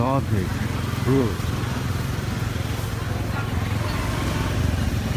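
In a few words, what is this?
engine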